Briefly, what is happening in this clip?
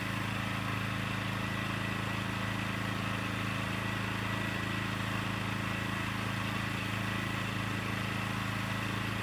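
Small gasoline engine on a portable truck scale's frame running steadily at a constant speed, with a thin steady high whine over it.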